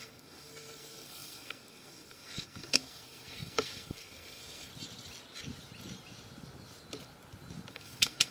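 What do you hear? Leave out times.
Sewer inspection camera being pushed down a new sewer line: irregular sharp clicks and knocks from the camera and its push cable over a faint steady hiss.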